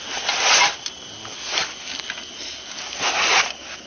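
Fabric blade cover being pulled off a titanium hand ice auger's blades: three bursts of rustling and scraping, the first and last loudest.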